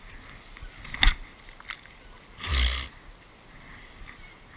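A sharp knock about a second in, then a short scuffing rumble near three seconds in: the action camera being jolted and tipped over in the snow, over faint wind on the microphone.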